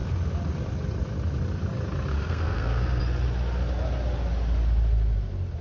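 Force Traveller van's engine pulling away and driving past close by. Its low rumble builds, is loudest about four and a half seconds in, then falls off quickly as the van passes.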